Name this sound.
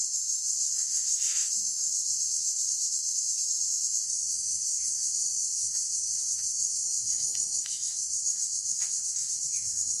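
insects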